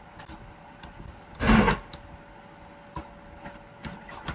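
Computer keyboard keys clicking one at a time as a number is typed in, about a dozen scattered clicks. A short, louder breath-like rush of noise comes a little under two seconds in.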